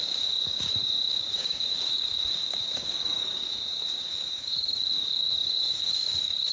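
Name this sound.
cricket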